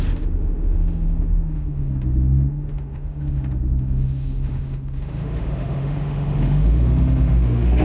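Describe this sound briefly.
Jeep engine running on a slow off-road trail climb, its pitch rising and falling as the throttle changes.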